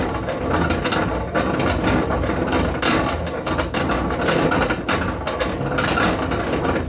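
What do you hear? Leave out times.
A power drill turns a reamer rod through a rifle barrel's bore on a reaming bench, running with a steady mechanical whir and rattle.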